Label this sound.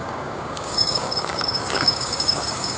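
fishing reel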